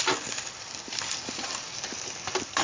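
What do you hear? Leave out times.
Cabbage pancake sizzling in oil in a frying pan.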